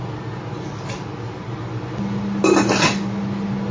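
Aluminium cooking pot and its lid clattering as the lid is set on, a short metallic clatter about two and a half seconds in, after quieter handling knocks at the pot.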